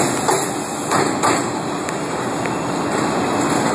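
R142 subway train pulling away along elevated track, its wheels knocking over rail joints about four times in the first second and a half, then a steady running noise.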